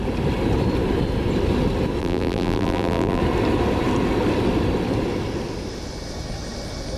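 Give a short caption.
Freight train rolling by with a steady rumble.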